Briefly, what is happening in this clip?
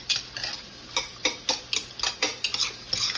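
Boiled potatoes being mashed in a metal stockpot.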